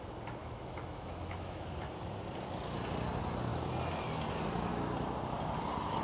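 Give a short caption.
Road traffic: cars and other vehicles passing close by with a steady engine rumble and tyre noise.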